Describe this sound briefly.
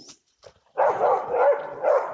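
Dogs barking at a bear cub up a tree.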